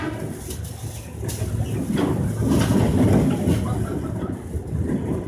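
Korail Line 1 resistor-control electric train running, a steady low rumble that swells midway, with a brief high pitched tone near the start.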